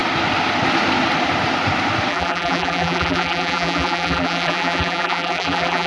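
Steady background hiss and hum with a few faint ticks, and one sharp click about five and a half seconds in.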